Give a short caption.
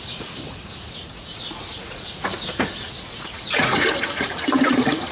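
Used engine oil trickling and dripping into a drain bucket during a tractor oil change.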